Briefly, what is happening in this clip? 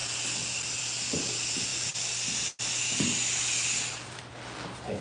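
Handheld propane torch hissing as gas streams from the nozzle.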